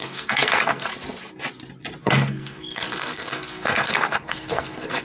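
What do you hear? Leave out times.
A deck of cards being shuffled by hand: soft clicking and pattering of the cards.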